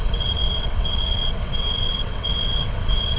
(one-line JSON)
{"title": "Mediapark, Köln - trains and tree crickets", "date": "2019-07-30 21:45:00", "description": "(Tascam iXJ2 / iphone / Primo EM172)", "latitude": "50.95", "longitude": "6.94", "altitude": "51", "timezone": "Europe/Berlin"}